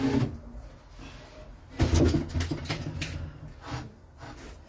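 Handling noises from a wooden bread peel and a round flatbread at a griddle: a knock at the start, a louder thud about two seconds in, then lighter taps and rubbing as the loaf is slid off the peel and pressed down by hand.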